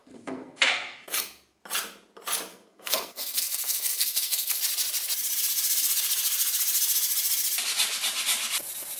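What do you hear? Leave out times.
Sandpaper rubbed by hand over a birch axe handle. About nine separate scraping strokes come first.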